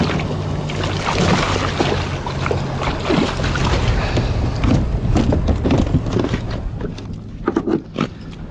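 Small jack crevalle thrashing and splashing in the water beside a plastic kayak, then flopping and knocking on the kayak's deck after it is swung aboard. There are many sharp knocks, the last few strong ones coming late.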